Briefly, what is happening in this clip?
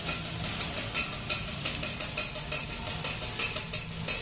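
Food sizzling on a teppanyaki steel griddle while metal spatulas scrape and clack against the hot plate.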